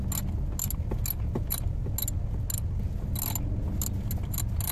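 Irregular metallic clicks, about two or three a second, from a hand tool working loose the two lower screws of a BMW N20 engine's thermostat housing.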